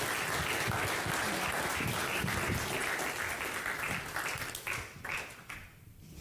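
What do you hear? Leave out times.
Congregation applauding.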